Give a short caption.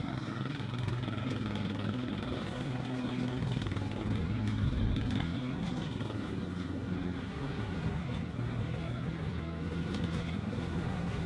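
Walk-behind lawn mower engine running steadily while mowing, its pitch wavering slightly.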